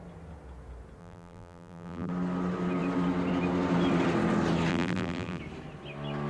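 A small motorbike's engine running as it approaches, coming in loudly about one and a half seconds in with a steady pitch; near the end its pitch drops as it slows.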